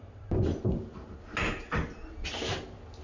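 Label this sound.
tool handling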